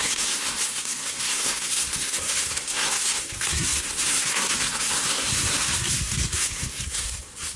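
Dry fallen leaves crackling and rustling under two White Shepherd puppies' paws as they scuffle and play tug-of-war with a stick.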